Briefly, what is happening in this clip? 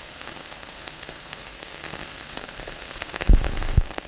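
Steady hiss of a silent film's blank soundtrack.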